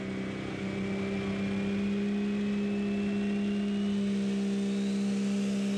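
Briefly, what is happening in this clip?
Super modified 4WD pulling truck's engine held at high revs under full load during a pull, loud and steady.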